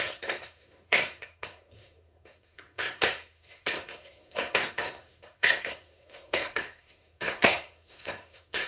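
Tarot cards being shuffled and handled by hand, with a card laid on the table: a run of short swishes and slaps, about two a second.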